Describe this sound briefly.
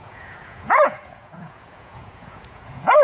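A beagle-shepherd mix and a bluetick coonhound play-fighting and vocalising at each other.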